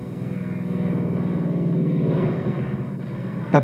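Propeller engine of a small floatplane droning as it comes in low to land, growing louder over the first two seconds and then easing off.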